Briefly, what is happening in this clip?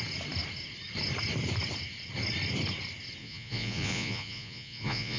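A chorus of crickets chirping steadily in a high, pulsing drone. Over it come scattered soft thumps and rustles.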